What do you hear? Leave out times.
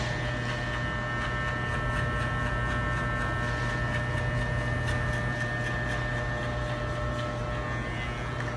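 Corded electric hair clippers running with a steady hum as they cut a man's hair.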